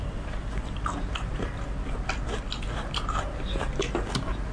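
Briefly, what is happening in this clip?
Close-up mouth sounds of a person eating water-soaked rice (panta bhat) with hilsa fish by hand: wet chewing and smacking with many irregular clicks, and fingers mixing the watery rice in the bowl between mouthfuls.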